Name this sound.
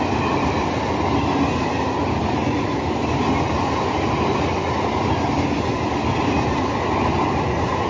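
train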